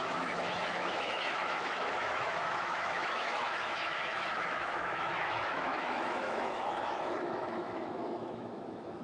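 HO-scale model train running on its track, heard from a camera riding on the train: the steady running noise of wheels on rails and the motor, which grows quieter over the last few seconds.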